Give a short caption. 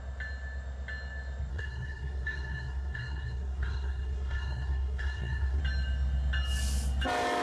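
Norfolk Southern 1066, an EMD SD70ACe diesel locomotive, approaching and passing with its engine rumble growing steadily louder, while a bell rings steadily.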